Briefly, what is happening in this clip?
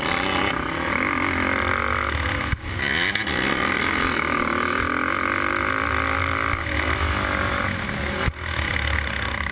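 Race quad's engine at full racing effort, heard from the rider's helmet, its pitch climbing and falling over and over as it revs through the gears, with a few brief drops in level where the throttle is let off.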